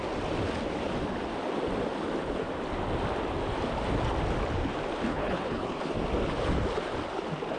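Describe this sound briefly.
River rapids rushing and splashing around a kayak as it runs through white water, a steady loud rushing noise, with wind buffeting the microphone.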